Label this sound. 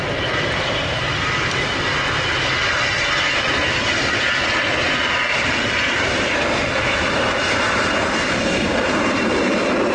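jet engine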